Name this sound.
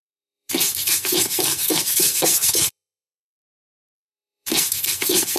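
snow crunching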